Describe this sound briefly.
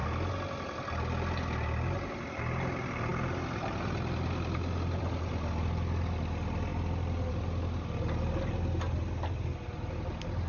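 JCB 3DX backhoe loader's four-cylinder diesel engine running steadily, with a few sharp knocks over it.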